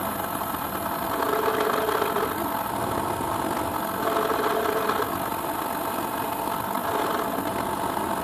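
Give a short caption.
CNC milling machine spindle running while a twist drill cuts holes in a metal plate, a steady machining noise.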